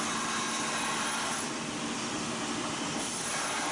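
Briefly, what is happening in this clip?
Steady, loud rushing noise of a running fan or blower, with a constant low hum under it.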